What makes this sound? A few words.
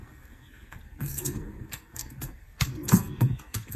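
pouring liquid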